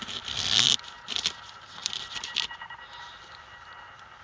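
Knife blade slitting open a plastic courier mailer bag: a loud ripping scrape in the first second, then several short crinkles and rustles of the plastic as the cut is pulled open, dying away after about three seconds.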